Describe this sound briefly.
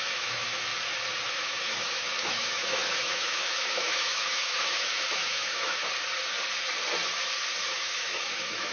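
Vegetables and spice powder sizzling as they fry in a pressure cooker.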